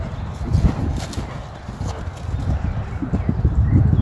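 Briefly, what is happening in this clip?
Hoofbeats of a horse cantering on grass turf: dull, uneven thuds.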